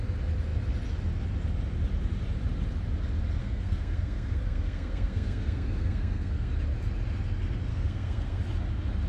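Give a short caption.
Intermodal freight train wagons rolling past with a steady low rumble.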